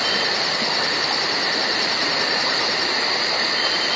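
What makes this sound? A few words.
insects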